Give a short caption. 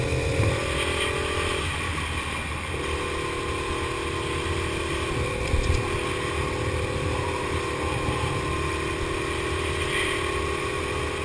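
Go-kart engine running at speed, recorded from on board the kart.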